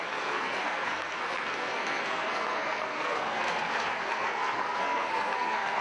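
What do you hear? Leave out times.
Large audience applauding steadily in a long, sustained ovation.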